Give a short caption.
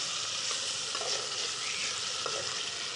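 Marinated chicken pieces frying in hot oil in a karai, a steady sizzle throughout.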